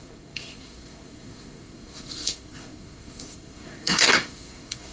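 Paper strips being handled and pressed onto a planner page: a few brief crisp paper sounds, the loudest about four seconds in, followed by a small click.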